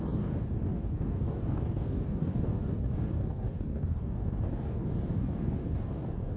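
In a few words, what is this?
wind noise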